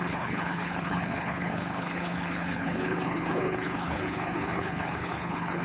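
Steady chirring of crickets and night insects over a low, even hum, heard through a television speaker.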